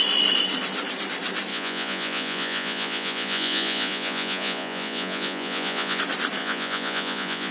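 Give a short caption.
A dark pastel stick rubbed back and forth over paper thickly coated in oil pastel: a steady, dry scratchy rubbing made of quick strokes.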